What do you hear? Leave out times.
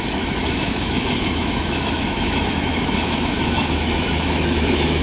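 Passenger trains running past close by.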